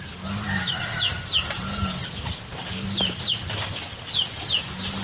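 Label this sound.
junglefowl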